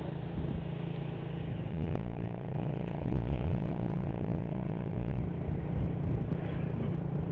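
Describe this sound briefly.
Motorcycle engine running steadily while riding along a road, with wind rumbling on the microphone.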